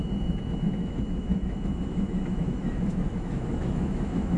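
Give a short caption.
New York City subway train running at speed, heard from on board: a steady rumble of wheels on rail with some clickety-clack, and a thin, steady high whine.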